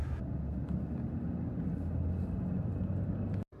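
Steady low rumble of a car's engine and tyres heard from inside the cabin while driving; it cuts off suddenly shortly before the end.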